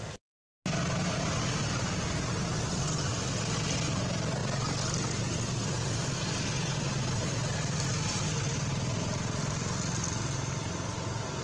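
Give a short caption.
Steady low rumble of motor traffic, engines running nearby without rising or falling.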